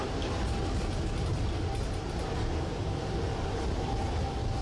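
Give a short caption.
Tram running along street track, heard from on board.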